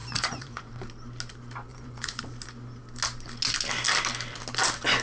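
Pokémon trading cards being handled and flipped through: irregular sharp clicks and short rustles, busier from about three seconds in.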